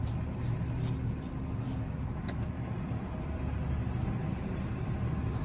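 Tractor engine running steadily, heard from inside the cab while it pulls a lime spreader across the paddock, with one brief faint click about two and a half seconds in.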